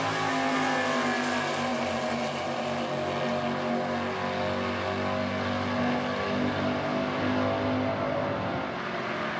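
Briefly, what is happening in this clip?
Stock Eliminator drag-racing cars' engines running loud and steady.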